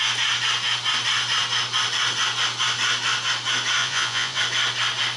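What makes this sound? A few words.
model locomotive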